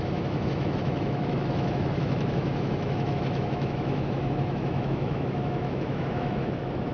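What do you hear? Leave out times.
Cab interior of a 2016 Kenworth T680 semi with a Paccar MX13 diesel cruising at highway speed: a steady low engine drone under tyre and road rush, with a thin high whine held above it.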